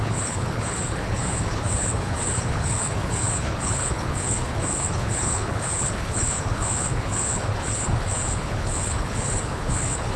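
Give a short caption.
Forest ambience of insects.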